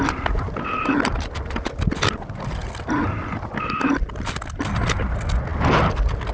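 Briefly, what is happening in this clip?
Tower crane hoisting and swinging an empty concrete bucket: irregular clanks and knocks over a low rumble.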